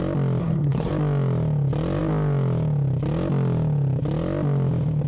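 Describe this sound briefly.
Suzuki Shogun's single-cylinder four-stroke engine being revved in the open.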